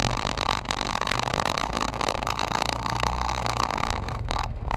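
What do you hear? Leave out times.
Off-road vehicle engine idling with a fast, even pulse.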